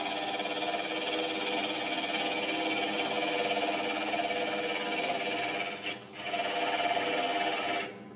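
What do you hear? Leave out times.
Wood lathe running with a cedar of Lebanon cube spinning and a tool working the wood, with a rattle from the chuck, which had worked loose.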